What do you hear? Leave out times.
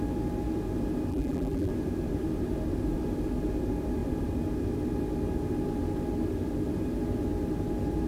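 Airbus A320 cabin noise: jet engines running steadily, a constant whine over a low rumble.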